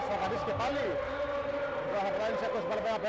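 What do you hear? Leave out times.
Mostly a man's commentating voice, over a volleyball rally in a sports hall with a few sharp knocks of the ball being hit.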